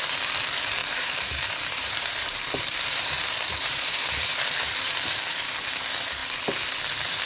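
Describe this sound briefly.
Chicken and bell peppers sizzling steadily in a frying pan while being stirred with a spoon.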